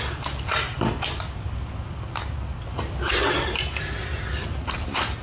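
Irregular sharp taps and soft thumps of hands and feet landing on an exercise mat during burpees, the loudest about three seconds in and a quick cluster near the end as he drops into a push-up.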